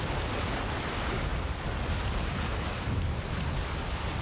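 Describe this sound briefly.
Wind blowing on the microphone over rough surf and breaking waves, with a boat's outboard engines running beneath as it crosses the choppy water.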